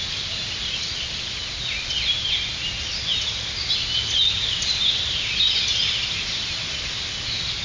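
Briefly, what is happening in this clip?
Many birds chirping and singing at once, a dense run of short high calls with no pause, over a low steady background rumble.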